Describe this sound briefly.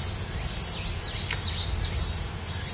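Summer insect chorus: a steady, high-pitched drone, with runs of short, repeated swooping calls over it.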